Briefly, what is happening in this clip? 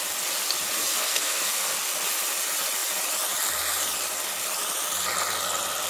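Prawns and onions frying in hot oil in a pan, a steady sizzling hiss.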